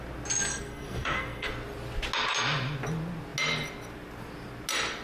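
Steel parts clinking and knocking against the base of a hand arbor press as an axle shaft and its roller ball bearing are set up for pressing: several sharp metallic clinks, each with a short ring.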